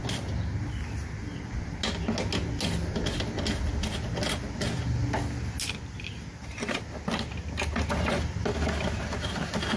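Scattered clicks, taps and knocks of hand tools and parts being handled while the top cover of a Toro Super Recycler mower's drive is taken off, over a low steady hum. The clicks come in a cluster near the middle and a busier run near the end.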